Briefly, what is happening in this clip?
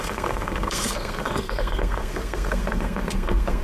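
Small clinks, taps and rattles of cooking at a gas cartridge stove: a packet being handled and emptied into a small aluminium pot of boiling water.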